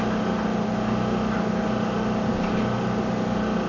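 Room tone: a steady low electrical or mechanical hum with no other events.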